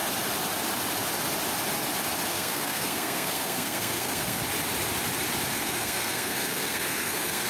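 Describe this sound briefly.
Water spilling over the crest of the Upper Manair Dam and cascading down its stone-faced wall: a loud, steady rush of falling water.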